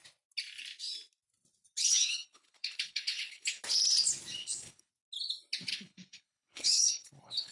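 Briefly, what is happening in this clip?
Caged Eurasian siskins chirping and twittering in short high bursts again and again.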